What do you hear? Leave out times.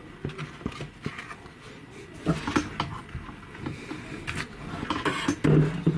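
Thin cardboard pattern pieces rustling and scraping as they are handled and pressed into place inside a felt-lined wooden case.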